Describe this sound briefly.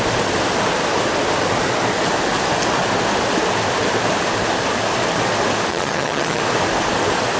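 Creek water running steadily over a small falls and riffle, an even, unbroken rush of flowing water.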